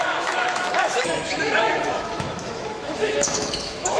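Indoor futsal play in an echoing sports hall: ball kicks and shoe squeaks on the court floor, with players' voices calling.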